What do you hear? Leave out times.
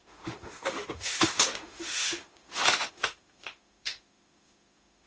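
Scissors cutting through the packing tape of a cardboard shipping box and the box being handled and its flaps pulled open: irregular scraping, rustling and tearing with sharp clicks.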